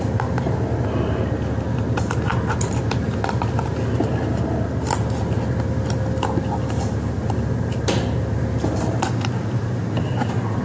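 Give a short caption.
Thin printed cardboard being handled and folded: scattered sharp clicks, taps and crinkles as die-cut card tabs are bent and pushed through slots with a slim metal tool.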